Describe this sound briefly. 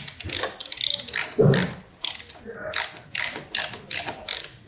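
Ratcheting screwdriver clicking as it turns the screws of a motorcycle's handlebar switch housing. The clicks come in short irregular runs.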